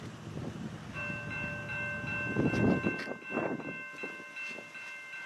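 CN diesel locomotive's multi-chime air horn sounding one long held chord, coming in about a second in, over a low rumble of the departing train that is loudest around the middle.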